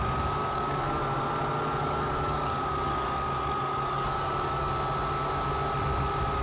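Syma X8C quadcopter's four motors and propellers whining steadily in a hover, recorded from the camera mounted on the drone itself; the pitch holds nearly level with only a slight waver.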